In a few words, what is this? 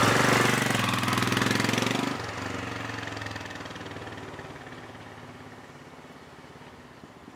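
motorcycle engine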